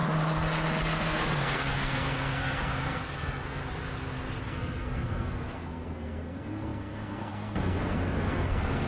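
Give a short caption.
Turbocharged 1.0-litre four-cylinder engine of a Chevrolet Corsa running under way, mostly at steady revs.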